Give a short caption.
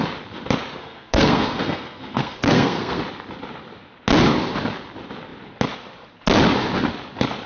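Celtic 'Purple Plums' multi-shot firework cake firing.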